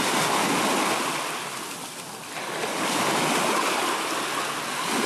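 Small waves breaking and washing in shallow surf at the water's edge, swelling and ebbing, with a lull about two seconds in before the next wave comes in.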